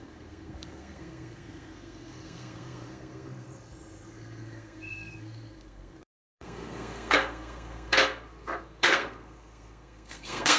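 A steady low drone, then after a cut several loud metal knocks and clanks as steel door-frame sections are handled, the loudest group near the end.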